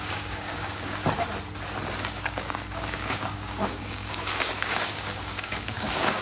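Layers of turtle packaging being handled and pulled open: rustling and crinkling with scattered sharp crackles, over a steady low hum.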